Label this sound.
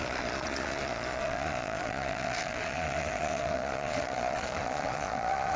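engine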